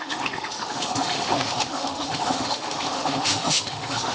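Thick tomato-based stew bubbling at a steady boil in a wide pan, reducing to thicken its sauce.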